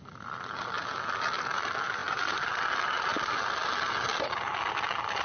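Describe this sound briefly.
Hard plastic toy car rolling across rough concrete as it is pulled along on a string.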